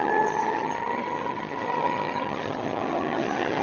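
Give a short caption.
Go-karts running on an indoor track: a steady rushing noise with several whining tones that glide slowly up and down in pitch.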